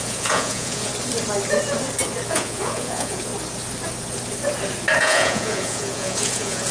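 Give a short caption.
Hamburger patties and French toast frying in stainless steel pans: a steady sizzle throughout.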